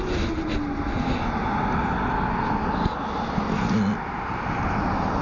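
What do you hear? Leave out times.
2012 Zero DS electric motorcycle's motor whine, falling steadily in pitch as the bike slows for a turn, under constant wind and road noise on the microphone.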